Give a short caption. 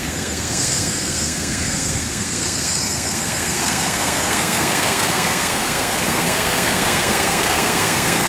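Outdoor field recording of a steady, even rushing noise.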